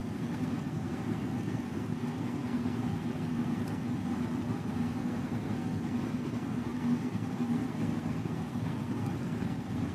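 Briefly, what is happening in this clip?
Steady low mechanical drone with a constant pitched hum, unchanging throughout.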